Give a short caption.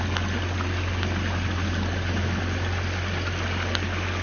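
Motorboat engine running steadily with a low hum.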